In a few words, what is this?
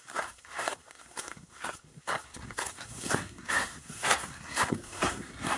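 footsteps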